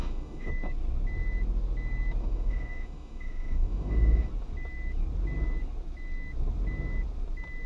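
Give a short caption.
A car's reverse-gear warning beeping inside the cabin.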